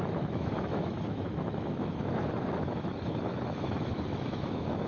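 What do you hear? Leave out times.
Wind rushing over the microphone of a phone on a moving bicycle, a loud steady roar of noise.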